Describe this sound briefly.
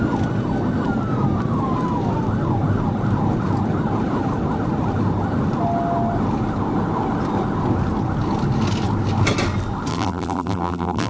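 Police car siren from the pursuing patrol car.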